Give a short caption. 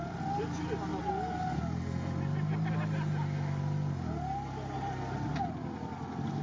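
Suzuki Samurai's engine revving up and down again and again as the off-roader grinds slowly forward through deep swamp mud.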